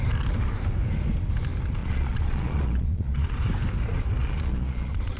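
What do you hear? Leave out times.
Mountain bike riding fast down a dirt flow trail: wind rushing over the microphone with a deep rumble, and tyre noise with many short rattles and clicks from the bike over bumps.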